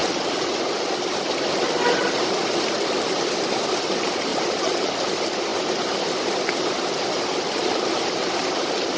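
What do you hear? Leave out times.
Steady rain falling on trees and grass, an even hiss that does not let up.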